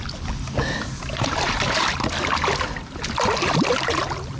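Irregular splashing and slapping of water beside a fishing boat as a big hooked striped bass is fought at the surface.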